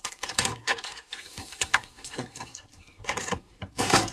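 Yamaha KX580SE cassette deck's plastic tape mechanism being handled and seated back into the deck chassis: a run of irregular clicks and knocks. The loudest knock comes near the end.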